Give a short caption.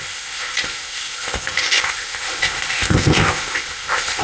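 A hiker's footsteps and scuffs scrambling over sandstone boulders: scattered sharp taps of shoes on rock.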